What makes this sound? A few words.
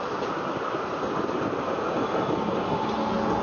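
tram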